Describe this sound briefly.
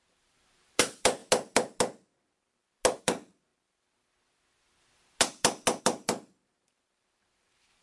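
Small hammer tapping a steel pin punch to drive the tiny pin out of the tail of a Remington 7600 bolt body.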